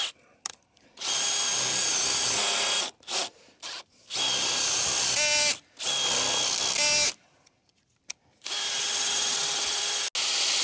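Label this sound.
power drill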